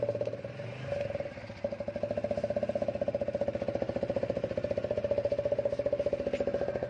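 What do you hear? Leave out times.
TVS Apache RTR single-cylinder motorcycle engine running through its silencer, which carries a home-made soda-can attachment at the outlet meant to make it sound like a KTM Duke.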